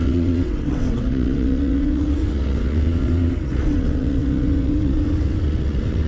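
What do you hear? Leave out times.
Honda CBR250R's 250 cc single-cylinder DOHC engine accelerating hard from a standing start, its pitch climbing in each gear. There are four upshifts, each a short dip in pitch, coming further apart as the bike gathers speed. Wind rush builds over the engine as the speed rises.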